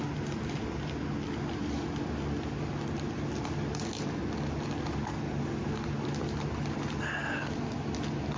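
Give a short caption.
Plastic poly mailer bag rustling and crinkling in a few short bursts as it is handled and pulled open, over a steady low hum.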